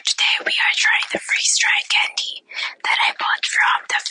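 A woman whispering close into an AirPod earbud used as a microphone, in quick unvoiced phrases with short gaps.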